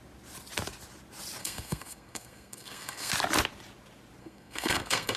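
Paper instruction leaflet rustling and crinkling as it is handled and unfolded, in several short bursts with sharp crackles, the loudest near the end.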